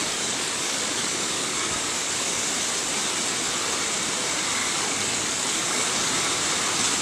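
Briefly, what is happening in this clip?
Fast-flowing floodwater of a swollen river rushing steadily and loudly.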